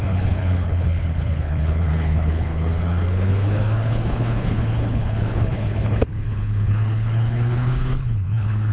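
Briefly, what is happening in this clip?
Kawasaki Z900 inline-four engine running at city speeds with its rear exhaust tip removed, leaving only the pre-muffler box open.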